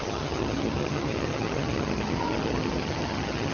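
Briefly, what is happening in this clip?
Steady rush of running water, with a few low thumps.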